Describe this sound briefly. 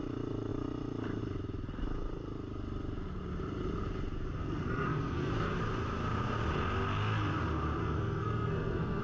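Sport ATV (quad) engine running and revving, its pitch rising and falling several times.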